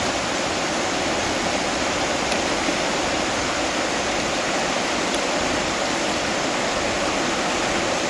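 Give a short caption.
River water running over rocks and shallow riffles: a steady rush.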